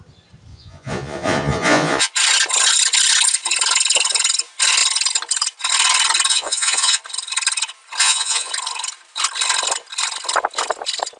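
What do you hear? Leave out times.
Hand saw cutting through a wooden board in back-and-forth strokes, with several short pauses.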